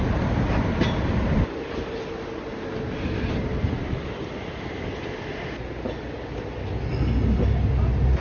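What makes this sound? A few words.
car engine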